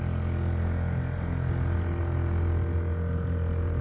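Small Chinese 4 hp four-stroke outboard, a Honda-clone engine, running steadily while pushing a small boat.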